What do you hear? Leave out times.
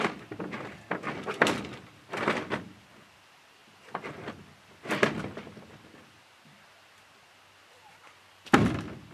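Handling noises at the water's edge in a few irregular bursts.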